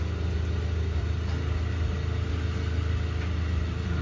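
Steady low mechanical hum that holds level throughout.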